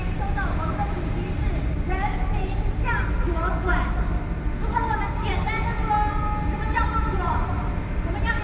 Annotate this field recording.
Distant voices of protest, Sports center rear ventilation equipment noise, Traffic Noise, The pedestrian, Sony PCM D50 + Soundman OKM II